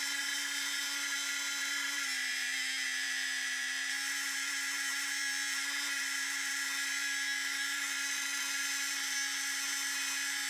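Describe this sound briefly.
Small electric motor running at a steady speed with a constant whine that starts abruptly, driving a homemade mini generator model.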